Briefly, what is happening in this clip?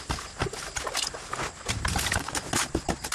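Irregular knocking and clattering of hard objects.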